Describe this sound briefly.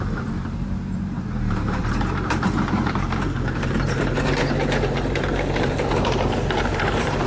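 Small Komatsu crawler bulldozer's diesel engine running steadily as the dozer works, its note shifting a few times.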